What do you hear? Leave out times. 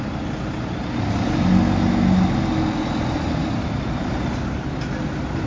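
Heavy lorries' diesel engines running as they pull slowly past.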